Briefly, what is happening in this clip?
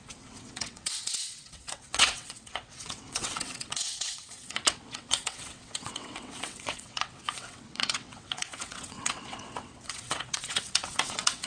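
Parts of a large transforming robot toy, a Gigapower Grassor Dinobot figure, clicking and knocking as they are handled and pressed together into a compression fit.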